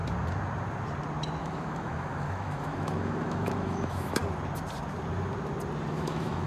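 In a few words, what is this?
engine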